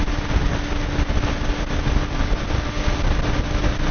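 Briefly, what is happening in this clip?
Motorcycle engine running steadily at highway cruising speed, over heavy wind rumble on the microphone.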